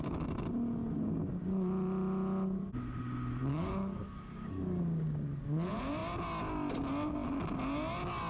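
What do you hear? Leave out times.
Nissan 370Z's V6 heard at the tailpipe through an aftermarket exhaust while driving.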